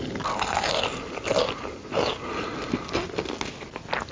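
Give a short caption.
Close-miked eating sounds: fresh cherries bitten and chewed, with repeated crisp crunches at irregular intervals.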